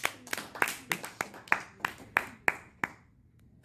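Small classroom audience applauding, led by sharp, evenly paced hand claps close by, about three to four a second, that stop about three seconds in.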